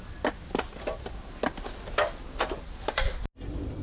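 Irregular sharp taps and clicks as hands kneading flour dough knock against a stainless steel bowl, a few a second, cutting off abruptly about three and a half seconds in.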